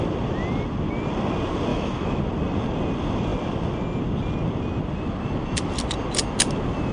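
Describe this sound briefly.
Wind buffeting the microphone of a paraglider in flight, with a paragliding variometer beeping faintly in the background, its pitch shifting up and down.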